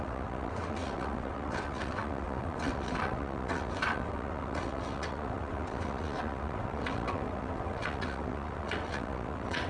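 Kitchen knife chopping green bell pepper on a wooden cutting board: irregular light taps of the blade striking the board, with a sharper knock near the end, over a steady background hiss.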